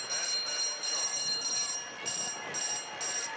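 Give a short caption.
Crowd noise in a velodrome.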